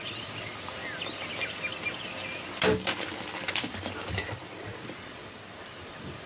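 A bow shot at a feral hog: one sharp crack of the bowstring and the broadhead-tipped arrow striking about two and a half seconds in, followed by a few quick snaps and rustles as the hogs bolt. Faint bird chirps before the shot.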